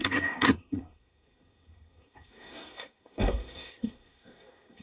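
Metal build plate of an Elegoo Mars Pro resin 3D printer being fitted onto its arm: scraping and clicks for about a second, then a single solid knock about three seconds in and a few lighter clicks.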